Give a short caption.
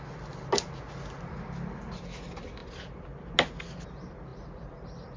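Papers and small objects being handled on a desk: rustling paper with a quick run of clicks and light knocks as things are picked up and set down.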